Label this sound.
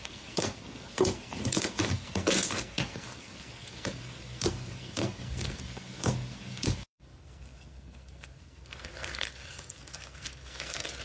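slime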